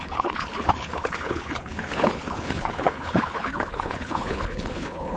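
A small trout splashing and thrashing at the water's surface as it is drawn to a landing net, with water sloshing around it in many short, irregular splashes.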